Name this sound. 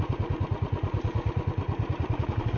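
motorcycle engine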